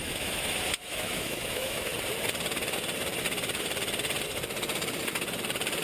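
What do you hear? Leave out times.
Kart engine running hard on track, heard on board, its revs rising and falling through the corners.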